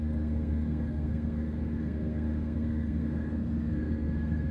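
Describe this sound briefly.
Jet airliner cabin noise heard at a window seat in flight: the turbofan engines and airflow give a steady loud drone with a low rumble and steady humming tones.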